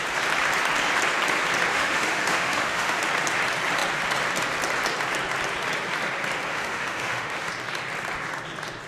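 A large audience of high school students applauding, the clapping rising sharply at once and slowly dying away near the end.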